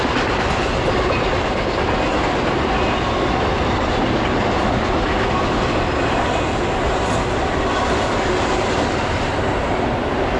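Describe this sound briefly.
BNSF intermodal freight train's double-stack container and trailer cars rolling past below: a steady, unbroken rumble of steel wheels on the rails.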